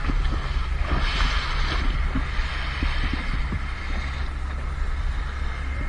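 Panga's outboard motor running steadily, with wind buffeting the microphone.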